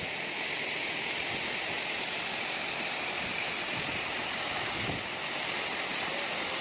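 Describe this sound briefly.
Waterfall plunging into a rock pool.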